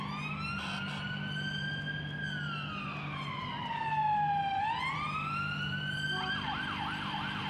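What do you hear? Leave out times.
Emergency vehicle sirens passing. They start on a fast warbling yelp, switch to an even faster yelp.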